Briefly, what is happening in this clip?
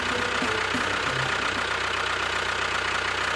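A motor running steadily with an engine-like rumble.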